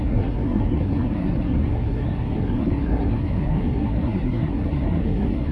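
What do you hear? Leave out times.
Steady cabin noise of an Airbus A321 on final approach, a low rumble of airflow and engines with a faint steady whine, carrying on unchanged as the airliner comes down over the runway and touches down.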